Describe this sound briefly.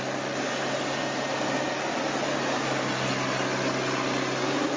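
Engine of a Pulcinelli side-by-side harvester running steadily.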